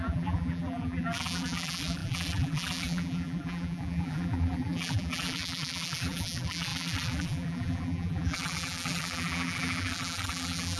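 Airsoft guns firing: several short bursts, then a longer burst of rapid automatic fire. From about two-thirds of the way in, a steady hiss sets in and holds.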